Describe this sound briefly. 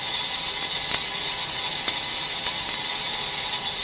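DBL 3000 on-car brake disc lathe resurfacing a brake rotor on the car's hub, its cutting tools skimming the spinning disc with a steady, high-pitched scraping hiss over a faint motor whine.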